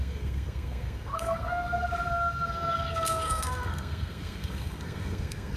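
A distant rooster crowing once, one long call that rises, holds and drops off at the end, with a few faint sharp clicks during it.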